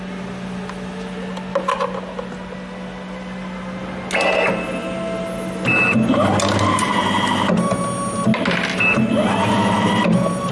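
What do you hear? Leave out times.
Automatic coaxial cable stripping machine running a stripping cycle.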